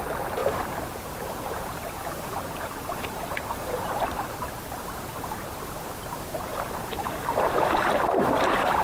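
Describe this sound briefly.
Water sloshing and swishing around legs wading through a shallow stream, coming in surges of strides with quieter stretches of running water between.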